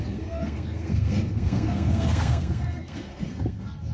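Fired clay bricks being handled and stacked, with a short scrape about two and a half seconds in, over a steady low rumble.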